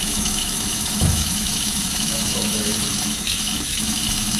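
Water running steadily from a newly installed pull-down kitchen faucet into a stainless steel sink, test-running the faucet after installation. A brief low knock sounds about a second in.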